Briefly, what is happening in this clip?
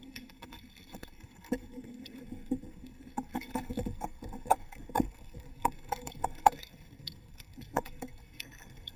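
Underwater sound of a spearfisher's speargun: faint water noise and scattered clicks.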